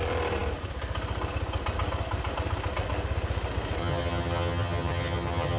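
Honda PCX 125's single-cylinder four-stroke engine dropping back from a rev and then idling with a steady, rapid beat.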